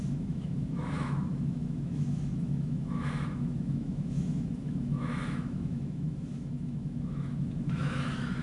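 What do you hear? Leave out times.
A woman breathing audibly in time with her exercise repetitions.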